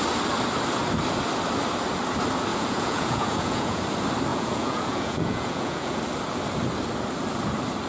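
Steady rush of breaking surf and churning sea water, with wind buffeting the microphone.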